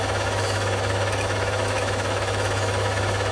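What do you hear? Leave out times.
Film projector running: a steady, fast mechanical clatter over a low hum.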